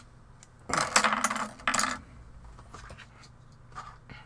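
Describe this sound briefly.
Hard resin 3D-printed model parts clinking and clattering against each other and the tabletop as they are picked up and gathered.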